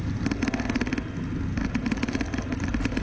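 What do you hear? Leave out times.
Vehicle driving along a gravel track: a steady low engine drone with a rumble of the wheels over the ground.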